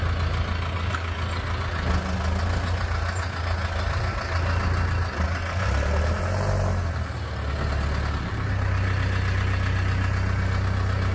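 Diesel farm tractor engine running steadily while carrying a round bale on the front loader, its pitch shifting a few times as the throttle and load change.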